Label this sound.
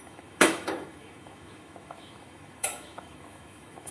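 pot and spoon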